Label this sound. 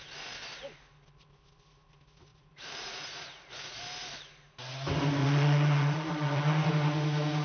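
paint sprayer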